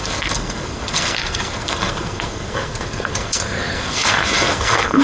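Fine craft gravel rustling and clicking as fingers push and spread it across a craft board: scattered small ticks, a sharper click about three and a half seconds in, and denser scraping near the end.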